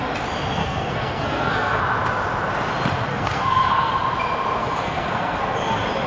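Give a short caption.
Badminton hall din: a steady hubbub of many voices across a large echoing hall. Scattered sharp racket-on-shuttlecock hits and short shoe squeaks on the wooden court run through it.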